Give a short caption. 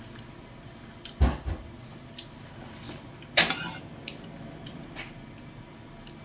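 Close-up eating of glass-noodle soup with tofu: scattered slurps of noodles and broth and a metal spoon against a ceramic bowl, with a few dull low thumps.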